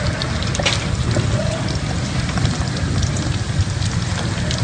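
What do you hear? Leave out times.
Street traffic: a low rumble with two motor vehicles passing.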